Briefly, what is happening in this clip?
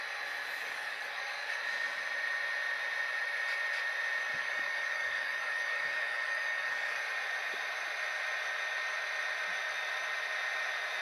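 Tsunami sound decoders in HO-scale Athearn SD60 and SD40-2 model locomotives playing EMD diesel engine sound through their small onboard speakers: a steady running drone with a high whine over it, thin and with almost no bass. It slowly grows louder as the models approach.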